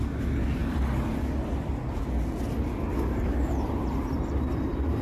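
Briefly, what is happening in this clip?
Road traffic on a city avenue: cars driving past over a steady low rumble.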